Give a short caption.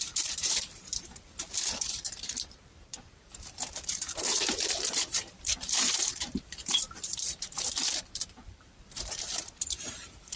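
Clear plastic packaging bag crinkling and tearing as it is handled and pulled open, in irregular bursts with short pauses.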